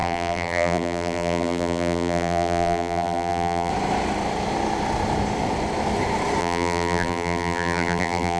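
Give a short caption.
Sodi rental go-kart's motor running at speed through a lap.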